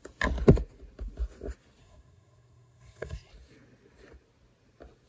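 Hard plastic coin slab being handled and turned in the fingers: scraping rubs and light knocks, loudest a little under a second in, with more around three seconds in.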